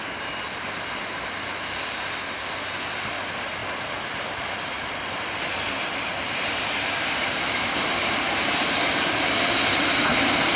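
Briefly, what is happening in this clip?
JR Freight EF210 electric locomotive.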